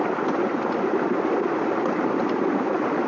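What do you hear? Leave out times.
Hydraulic ram pump running again on its new brass check valve, water rushing steadily out of the valve into the stream.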